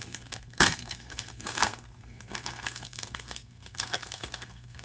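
Foil wrapper of a Panini football card pack being torn open and crinkled by hand: a run of irregular crackles and crinkles, the sharpest a little under a second in.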